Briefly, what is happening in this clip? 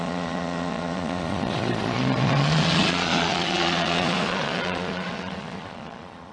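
A car engine running steadily.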